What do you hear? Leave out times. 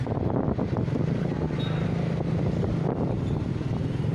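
Motorcycle engine running steadily at low speed, heard close up from the rider's seat.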